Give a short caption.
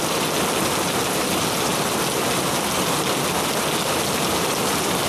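Steady heavy rain: an even hiss of downpour with a fine patter of individual drops, unchanging throughout.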